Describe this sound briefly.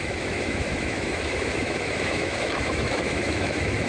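Steady rushing noise of water falling from a nearby spout, loud enough to make the spot noisy.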